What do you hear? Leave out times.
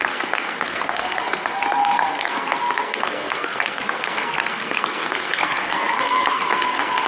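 Audience applauding: a dense, steady patter of clapping, with voices calling out and a few long held cheers over it.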